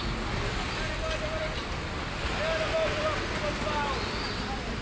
Nairobi Central, Nairobi, Kenya - Traders and Matatus...
A busy market street in the inner city; many wholesalers shops where street traders buy their goods; long lines of Matatu’s waiting and “hunting” for customers….